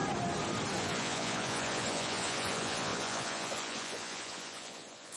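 Ocean surf: a steady rushing wash of waves that fades out gradually.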